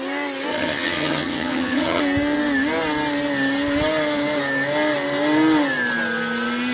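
Small electric RC aerobatic plane (Precision Aerobatics QQ Extra 300 on a 3S battery) in a nose-up hover: its motor and propeller buzz, the pitch wavering up and down constantly as the throttle is worked. About six seconds in the pitch drops lower and steadier, then rises again right at the end.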